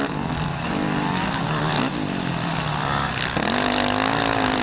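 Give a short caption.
Racing quad engine heard from the rider's helmet, revving up and falling back over and over as it is ridden hard.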